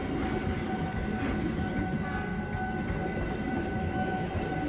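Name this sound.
train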